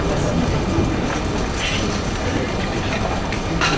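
Auditorium room tone between pieces: a steady low rumble with faint audience murmur and rustling, and a single sharp knock near the end.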